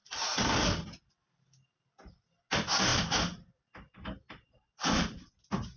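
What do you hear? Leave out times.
Wooden wardrobe door and its fittings being handled.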